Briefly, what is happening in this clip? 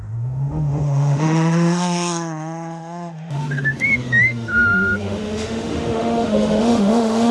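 Historic rally car engines at full throttle on a tarmac stage, starting with a 1974 Ford Escort Mk1 in a hairpin. Over several passes the revs climb and drop sharply again and again with gear changes and lifting off.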